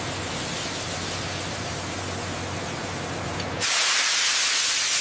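Hiss of pressure escaping at a fitting on a pressure-gauge manifold. It starts as a steady hiss, and about four seconds in it suddenly becomes much louder and sharper as the fitting is worked.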